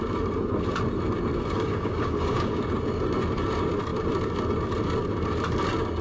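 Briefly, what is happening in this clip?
Tram running at speed, heard from inside the driver's cab: a steady low rumble with a few faint clicks.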